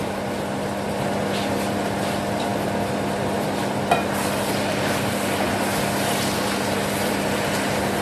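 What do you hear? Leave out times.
Stir-fried flat rice noodles sizzling in a frying pan over a steady low hum.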